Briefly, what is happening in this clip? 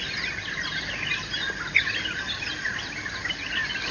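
A dawn chorus of many small birds chirping and twittering together, continuous and faint, over a low steady background hum.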